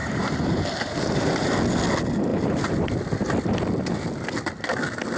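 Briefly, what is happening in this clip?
Skateboard wheels rolling over rough asphalt close by, a continuous rushing noise, broken by several sharp clacks of the board striking the ground.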